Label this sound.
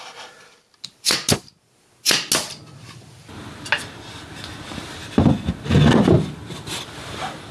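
wood knocks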